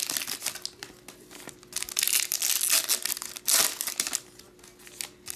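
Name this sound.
foil wrapper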